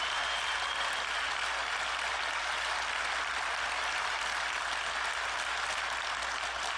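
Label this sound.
audience applause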